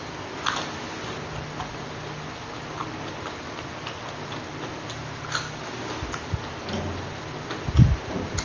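Close-up eating of a mouthful of raw round Thai eggplant with raw beef koi: a few small clicks of fingers and food, then heavier chewing thuds near the end. A steady low hum sits underneath.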